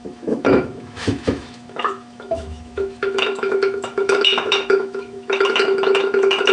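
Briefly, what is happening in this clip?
A few separate knocks as wooden plane parts and tools are handled and set down on a workbench.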